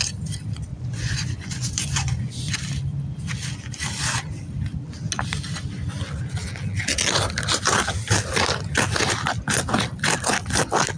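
Gloved hands scraping and raking through loose earth packed with broken glass. The first half holds soft rustling. From about six and a half seconds in comes a quick run of sharp crunches and scrapes.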